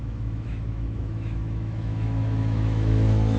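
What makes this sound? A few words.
hair clippers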